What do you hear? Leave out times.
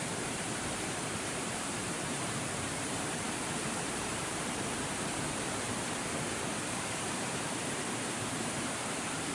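Small waterfall of rain runoff pouring out of a cave mouth and cascading down over rocks: a steady, even rush of water.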